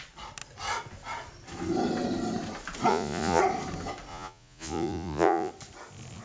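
Large black dog barking at a cat in a run of loud, sharp barks, densest and loudest in the middle and again about five seconds in.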